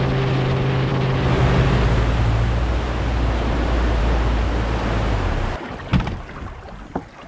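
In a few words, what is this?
outboard motor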